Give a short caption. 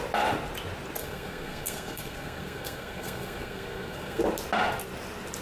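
Eating at a table: faint chewing and bread-handling clicks.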